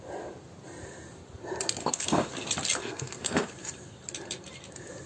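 Metal climbing gear clinking: carabiners and quickdraws jangling in a quick run of sharp clicks from about one and a half seconds in, lasting about two seconds, with a few duller knocks among them.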